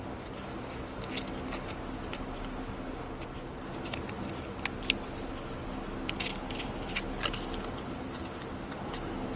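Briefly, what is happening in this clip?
Small scalpel blade cutting and picking out a hole in a thin adhesive decal on a tachometer face: faint scattered clicks and scratches.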